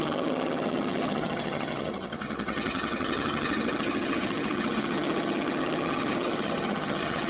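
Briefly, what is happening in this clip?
Märklin 4097 model steam engine, fed by a homemade boiler, running fast with its steam valve open full: a rapid, steady mechanical beat.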